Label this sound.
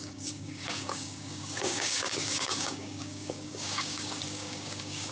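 stocking handling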